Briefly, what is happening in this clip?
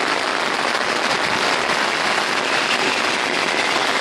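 Heavy typhoon rain falling steadily, a dense patter of drops on wet paving.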